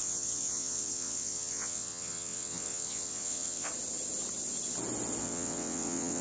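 Steady high-pitched chorus of insects, with two brief faint chirps about one and a half and three and a half seconds in.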